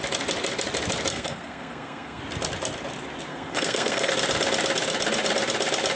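Sewing machine stitching through layered blouse fabric: a rapid, even clatter of needle strokes for about a second and a half, a two-second pause with a couple of clicks, then a longer, louder steady run from about three and a half seconds in.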